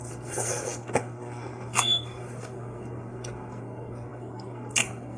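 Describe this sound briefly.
A person chewing a bite of oven-baked chicken.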